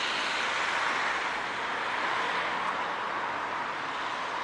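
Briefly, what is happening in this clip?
Town-centre road traffic.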